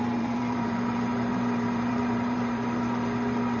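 Bulgarian metal lathe running under power during a single-point threading pass, its motor and gear train giving a steady, even hum.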